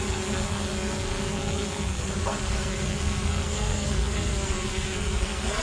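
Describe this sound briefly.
Quadcopter drone hovering overhead, its propellers giving a steady whine of several tones.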